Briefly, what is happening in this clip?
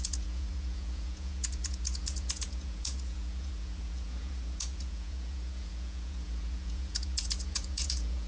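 Computer keyboard keystrokes in short bursts separated by pauses, as account numbers and amounts are typed in, over a faint steady electrical hum.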